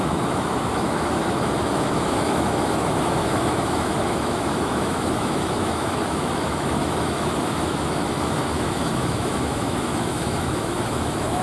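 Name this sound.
boat engine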